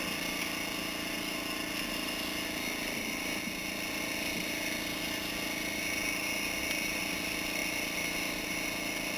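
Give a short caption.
A steady mechanical hum with hiss, holding several fixed tones at an even level, like an idling motor, with a couple of faint clicks.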